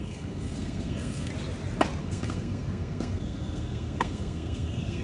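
Tennis ball impacts on an outdoor hard court: one sharp pop about one and a half seconds in, then a couple of fainter knocks as a serve gets under way, over a steady low hum.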